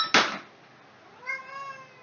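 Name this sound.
cat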